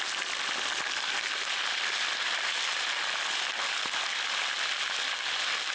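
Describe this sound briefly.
Chili-coated fish steaks deep-frying in hot oil in a wok: a steady, dense sizzle with fine crackles.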